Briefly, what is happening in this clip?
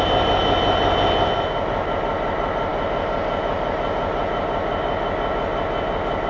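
Class 66 diesel locomotive's two-stroke V12 engine idling with a steady drone and whine.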